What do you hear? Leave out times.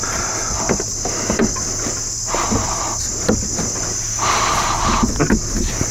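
Steady high-pitched chorus of insects.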